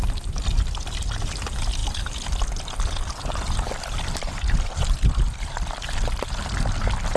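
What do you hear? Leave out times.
Hot oil sizzling and crackling as a tied roll of pork belly deep-fries in a pot, over a low rumble.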